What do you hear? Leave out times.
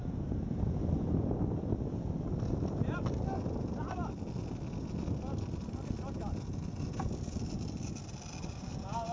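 A boat's outboard motor running under way, with the rush of its wake and wind, and people giving short shouted calls several times over it.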